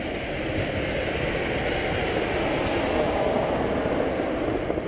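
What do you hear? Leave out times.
A car passing on the road alongside.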